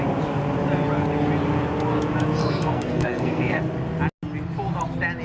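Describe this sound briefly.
A pack of BMW saloon race cars running close together on the opening lap, many engines at once giving a dense mix of overlapping engine notes at different pitches.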